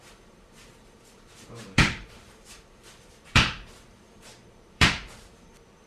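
A small lawn-tractor tyre on its steel rim bounced hard on a concrete floor three times, about a second and a half apart, each a loud thud with a short ring.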